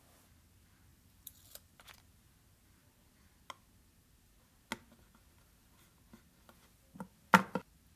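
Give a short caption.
Scattered clicks and knocks of small parts being handled on a wooden workbench: a thin brass sheet and small wooden pieces picked up and set down, with a short rustle.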